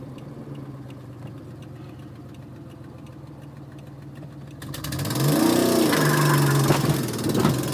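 Nissan Maxima's VG V6 engine idling, heard from inside the cabin. About five seconds in it revs up hard, its pitch climbing; it eases briefly, then rises again near the end.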